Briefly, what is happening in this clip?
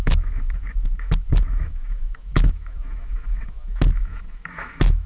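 Mountain bikes in an uplift trailer rack knocking and clanking against each other and the rack, with a dozen or so sharp knocks over a steady low rumble.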